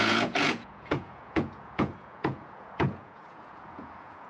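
A power tool runs for about a second and stops, followed by a string of five sharp knocks about half a second apart.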